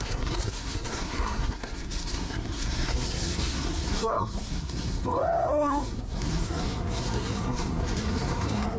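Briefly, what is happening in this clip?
Enduro mountain bike descending a rough, muddy forest trail, heard from a camera riding with it: steady wind rush on the microphone over constant rattling and knocking of the bike on rocks and roots.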